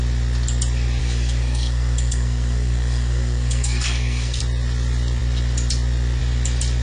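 Computer mouse clicking several times, some clicks in quick pairs, over a steady low electrical hum.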